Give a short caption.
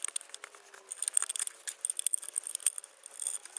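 Scattered clicks, taps and rustling from a screwdriver and stiff wires being worked at the terminals of a metal electrical disconnect box.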